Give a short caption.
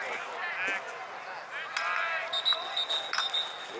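Voices of players and spectators calling and shouting across an outdoor lacrosse field, with occasional sharp clacks.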